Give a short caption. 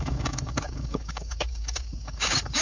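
Light clicks and knocks of hands working at the wall inside a travel trailer's storage hatch.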